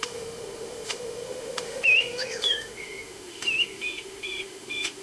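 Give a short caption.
Small birds chirping in short, repeated calls.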